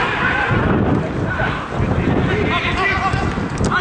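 Players shouting calls to each other on a football pitch: short, rising and falling shouted voices without clear words, with a low rumble about a second in.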